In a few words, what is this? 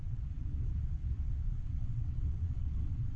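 rumble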